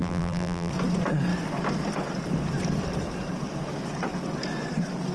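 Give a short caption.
A steady low hum from the boat's machinery.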